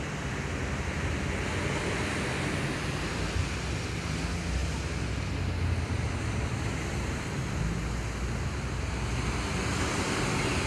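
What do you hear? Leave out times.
Steady rushing noise of wind and distant surf, with wind buffeting the microphone as a low, uneven rumble.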